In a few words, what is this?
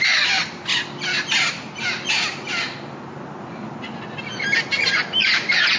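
parrot, duck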